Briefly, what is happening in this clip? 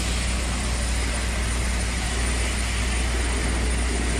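Steady drone of shipyard machinery: a loud, even low hum with a broad hiss over it and a faint high whine.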